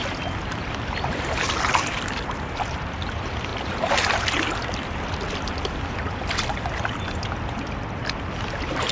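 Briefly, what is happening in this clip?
Kayak paddle strokes.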